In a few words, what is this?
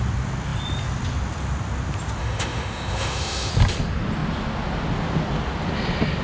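winch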